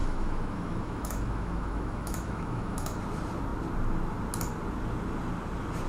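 Five or six faint, sharp computer mouse clicks, irregularly spaced, over a low steady room hum.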